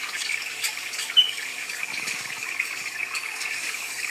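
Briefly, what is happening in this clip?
Water in a home aquarium running and splashing steadily, a constant trickling hiss. A few sharp clicks cut through it.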